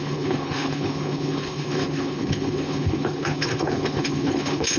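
Steady low electrical hum from the test power supply's 25-volt transformer, just plugged in. A few light clicks and a handling rustle come in over the second half.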